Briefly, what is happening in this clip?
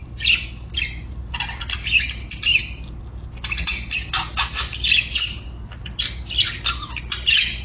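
Pet budgerigars chirping and chattering: bursts of high, fast-varying warbles and chirps with short pauses between them.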